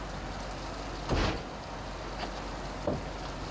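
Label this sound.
vehicle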